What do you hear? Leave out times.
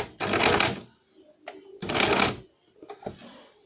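Compact electric sewing machine stitching lace trim onto fabric in short runs.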